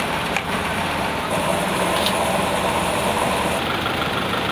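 Vehicle engines idling steadily at a roadworks site, a truck engine the likely main source.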